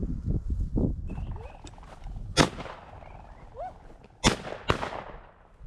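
A covey of Mearns quail flushes with a rush of wing noise, followed by three shotgun shots, the last two about half a second apart and the loudest.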